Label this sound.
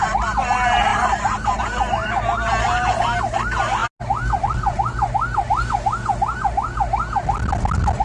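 siren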